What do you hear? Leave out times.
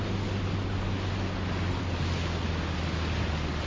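Stabicraft 2050 Supercab's outboard motor running with a steady low hum, under a strong rush of wind on the microphone and water noise.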